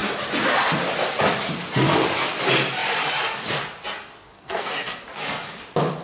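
Polystyrene packing peanuts rustling and cardboard boxes rubbing and scraping as a boxed RC truck is lifted out of a shipping carton, in a run of uneven bursts.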